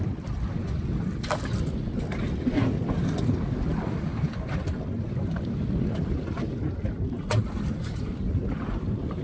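Wind buffeting the microphone on a boat at sea over a steady low rumble of water, with several short sharp slaps or knocks, the strongest about one and a half seconds in and again about seven and a half seconds in.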